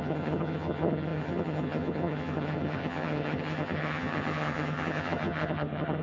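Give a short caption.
Road vehicle driving along, its engine and tyre rumble heard from the cabin with wind buffeting the microphone at the open window.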